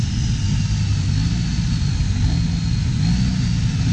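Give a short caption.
Diesel engine of a longtail boat running hard on its long propeller shaft, revving up and down in pitch as the boat speeds up, with the hiss of water spray.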